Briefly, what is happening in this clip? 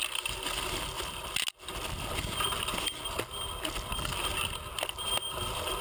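Mountain bike riding a forest trail, heard through a camera mounted on the bike: a steady rush of wind and knobby tyres rolling over dirt and dry leaves, with the bike and mount rattling over bumps.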